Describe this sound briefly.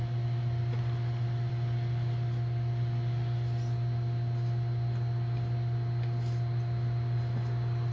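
A steady low hum with fainter higher tones above it, holding an even level throughout; no sound of the threading stands out over it.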